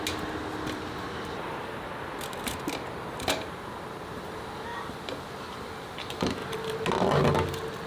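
Perforated metal skimmer clicking against a steel tray and pot as boiled eggplants are lifted out and set down, with a few scattered taps and one louder wet clatter about three-quarters of the way through as eggplants drop onto the tray.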